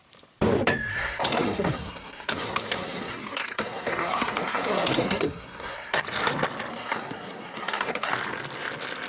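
Skateboard wheels rolling on concrete pavement, starting suddenly under half a second in, with sharp clacks of the board hitting the ground several times.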